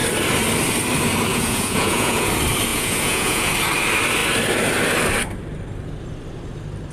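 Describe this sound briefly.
Pressure washer spraying a jet of water onto an air-conditioner condensing unit's coil, a steady loud hiss.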